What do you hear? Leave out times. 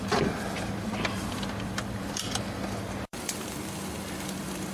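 Chicken and pork sizzling and crackling on a charcoal grill, a steady sputtering hiss.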